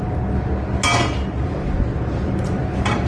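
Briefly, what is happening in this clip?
Eggs frying in oil in a small wok on a gas stove.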